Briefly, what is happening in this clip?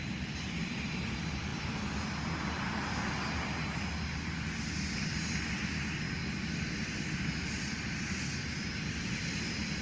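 Small business jets' turbofan engines running at an airfield, a loud steady drone with a low hum.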